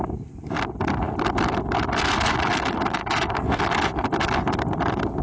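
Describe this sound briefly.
Wind buffeting the microphone.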